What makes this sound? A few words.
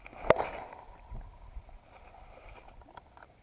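water splash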